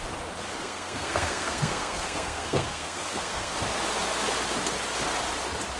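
Sea rushing and washing past a sailing catamaran under way in open-ocean swell, with wind on the microphone. A couple of brief low bumps come about one and a half and two and a half seconds in.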